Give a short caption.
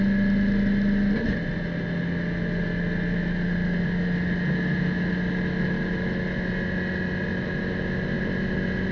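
Abarth race car's engine heard from inside the cockpit under full acceleration. Its pitch climbs slowly.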